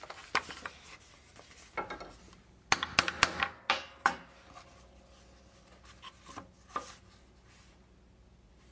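A quick run of about six sharp taps, about two and a half seconds in: a pricking iron, a multi-pronged leather stitching chisel, being struck to mark stitch holes in the leather. Softer rustling of the leather being handled, with a couple of single knocks on the wooden bench, comes before and after.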